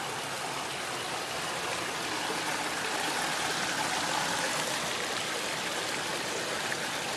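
Small forest stream splashing steadily down a little cascade over rocks.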